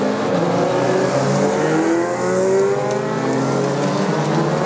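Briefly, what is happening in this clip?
Several classic racing sidecar outfits accelerating away one after another, their engines revving up through the gears in overlapping rising runs that drop back at each gear change.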